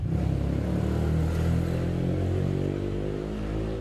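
A motor vehicle engine running steadily at low revs, a loud even hum whose pitch eases slightly lower over the seconds.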